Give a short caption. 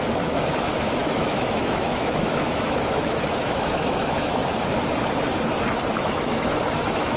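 Mountain stream rushing over rocks in shallow rapids, with a small waterfall, a steady even rush of water.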